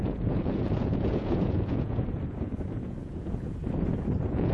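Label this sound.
wind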